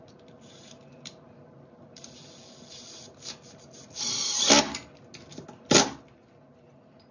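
Makita cordless driver giving a short burst of about half a second, sinking a screw through a metal blind-mounting bracket, with a sharp knock about a second later. Light handling clicks before it.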